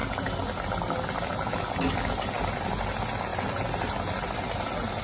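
Balushahi dough rounds deep-frying in hot oil in a kadai: a steady bubbling sizzle with fine crackling.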